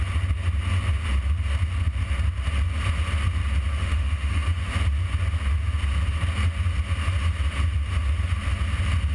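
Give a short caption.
Motorcycle cruising at a steady speed: a constant low wind rumble on the camera's microphone over the hiss of engine and road, with no change in speed or revs.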